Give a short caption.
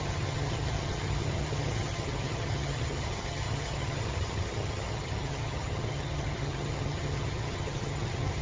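Steady drone of running sawmill machinery.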